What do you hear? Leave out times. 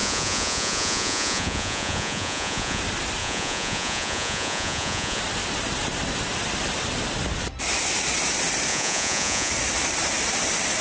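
Fast-flowing floodwater rushing: a steady, dense noise whose tone changes abruptly a few times.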